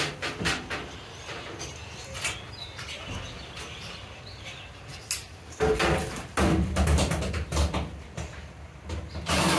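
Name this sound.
drawer slide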